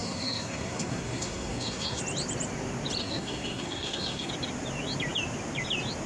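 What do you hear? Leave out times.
A shallow mountain stream running over rocks gives a steady hiss.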